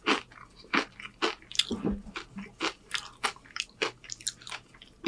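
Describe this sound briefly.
A person crunching and chewing crisp tortilla chips, with many quick, sharp crackles coming in irregular runs.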